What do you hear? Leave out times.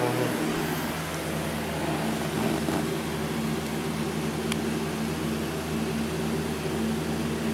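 Propane space heater running with a steady hum and a low rushing sound.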